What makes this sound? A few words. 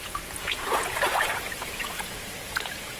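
water splashing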